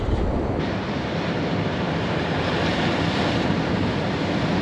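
Sea surf breaking against a rocky shore: a steady rush of whitewater, swelling around three seconds in as a wave hits the rocks.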